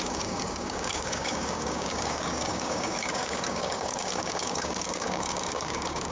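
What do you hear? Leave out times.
Model garden-railway locomotive running: the steady whirr of its small electric gearhead motor and bevel-gear drive, with scattered clicks from the wheels on the track.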